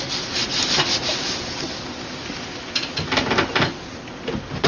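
A hand rubbing and smoothing firmly across a paper journal page, a hissy scraping that eases off after about two seconds into lighter rustles. A single sharp knock near the end.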